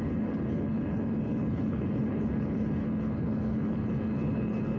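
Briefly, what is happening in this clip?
Airliner's jet engines at takeoff thrust, heard inside the cabin as a loud, steady roar with a constant low hum under it, while the plane rolls down the runway.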